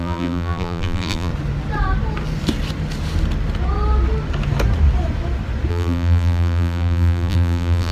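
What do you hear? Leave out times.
Plastic toy bricks clicking and clattering as they are handled and pressed together, with scattered sharp clicks, and voices in the background.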